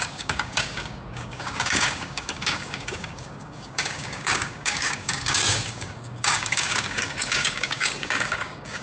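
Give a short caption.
Plastic model-kit sprues clicking and clattering against each other and the cardboard box as they are handled and lifted out, in irregular runs of rattles and light knocks with short pauses between.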